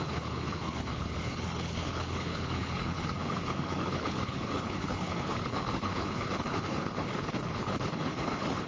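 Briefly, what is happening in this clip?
Motorcycle engine running steadily at cruising speed, heard from the rider's own bike, with wind rushing over the camera microphone.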